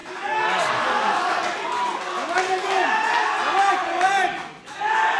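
Ringside crowd shouting and cheering, several voices calling out over one another during a kickboxing exchange.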